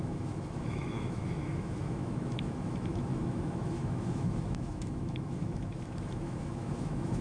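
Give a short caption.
Steady road and engine rumble heard inside the cabin of a moving car.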